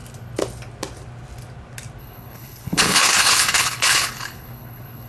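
A few faint clicks, then about three seconds in a loud rattling, jingling clatter lasting about a second and a half.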